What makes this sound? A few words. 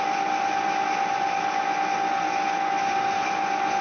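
milling machine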